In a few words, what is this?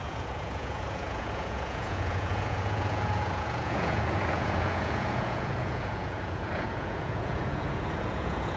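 truck engine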